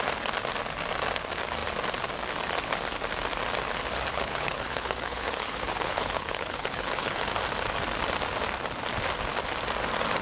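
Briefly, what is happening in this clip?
Heavy rain falling steadily, a dense, even sound of many drops.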